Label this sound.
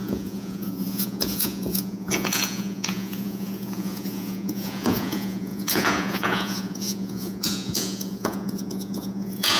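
toy tools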